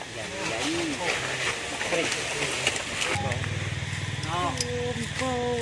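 Long-tailed macaques calling: short pitched coos that rise and fall, with a few held level tones near the end. From about halfway through, a steady low drone runs under the calls.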